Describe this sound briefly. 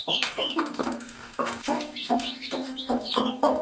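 Mother hen clucking in low, repeated calls, the food call with which a hen teaches her newly hatched chicks to eat. Over the clucks the chicks keep up a constant high peeping.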